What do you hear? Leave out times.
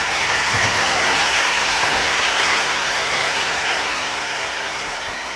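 Theatre audience applauding as the last guitar chord dies away.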